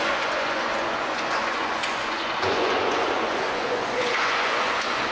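Ice hockey play on the rink: skate blades scraping across the ice over a steady noisy rink background, with a few sharp clicks of stick or puck, one about one and a half seconds in and one at the end.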